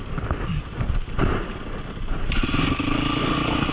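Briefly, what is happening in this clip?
2003 Yamaha YZ250F four-stroke single-cylinder dirt bike being ridden, heard close up from the bike itself.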